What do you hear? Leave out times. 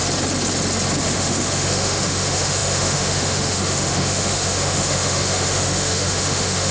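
A large engine running steadily at constant speed, with a low hum.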